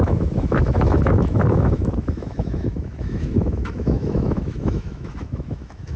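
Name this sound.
wind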